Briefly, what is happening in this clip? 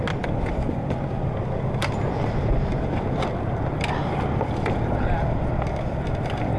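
Indistinct talking over a steady low rumble of motorcycle engines and wind, with scattered clicks.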